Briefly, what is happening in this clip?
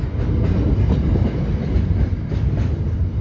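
Freight train container wagons rolling past close by, with a steady noise of steel wheels on the rails and many repeated wheel clicks as the bogies go by.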